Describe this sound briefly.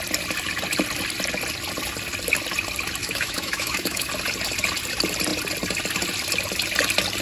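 Water falling steadily from a stone fountain into a pool, a continuous even rush with no break.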